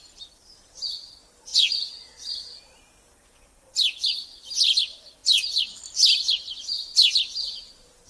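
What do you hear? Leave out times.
A small bird chirping over and over.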